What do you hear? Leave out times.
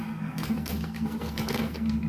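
Plastic bag of potato starch crinkling and rustling as it is handled and opened, in irregular small clicks and crackles, over a steady low hum.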